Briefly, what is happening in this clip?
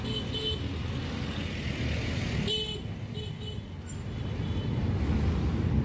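Busy street traffic with a vehicle horn giving a series of short toots.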